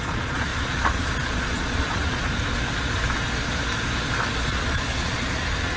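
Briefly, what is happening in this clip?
Bacon sizzling steadily on a cast iron griddle over a propane camp stove.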